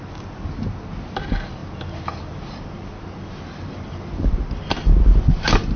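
Metal spoon scraping and clinking against a steel platter and an iron karahi as rice pulao is dished out, with a few sharp clinks and handling knocks in the second half. Crickets chirp faintly in the background.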